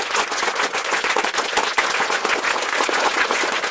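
Applause: many hands clapping at an even level, dense and unbroken.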